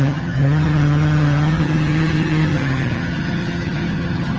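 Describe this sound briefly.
1975 Arctic Cat Panther 440 snowmobile's two-stroke engine under way, revving up and easing off again and again as the throttle is worked, with stretches held at a steady pitch.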